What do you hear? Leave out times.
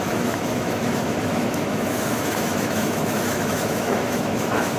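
Steady mechanical background rumble, like room ventilation or an air-conditioning unit. A few short clicks and crinkles of plastic food wrap being handled come through.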